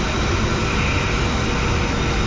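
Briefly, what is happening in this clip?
Steady airflow rushing over the fiberglass canopy of a Jantar Std. 2 sailplane in gliding flight, with the variometer's audio tone sliding up and down in pitch as the glider's vertical speed changes.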